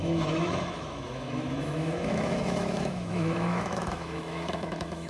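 Tuned VW Golf V 2.0 TDI diesel engine accelerating hard at full throttle down a drag strip, its pitch climbing twice as it pulls away.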